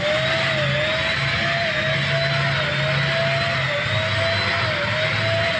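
Multipro ESP-800JY 350-watt electric spray gun switching on and running steadily while spraying anti-leak coating: a motor whine that wavers slightly in pitch, over an airy hiss of atomised coating.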